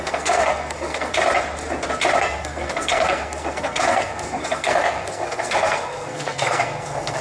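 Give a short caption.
Manesty single-punch tablet press running.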